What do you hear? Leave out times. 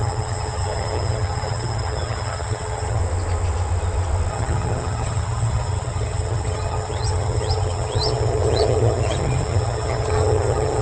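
Field insects trilling steadily in the grass: a continuous high-pitched ringing with fast, even clicking over it.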